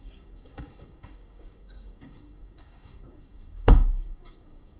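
A steel-tip dart striking a bristle dartboard once, a sharp thud about four seconds in that dies away quickly, over faint room noise.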